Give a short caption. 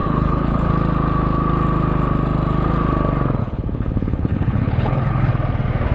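Royal Enfield Classic 350 single-cylinder motorcycle engine running steadily as the bike is ridden over loose sand.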